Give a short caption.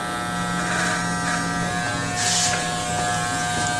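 Corded electric hair clippers running with a steady buzz.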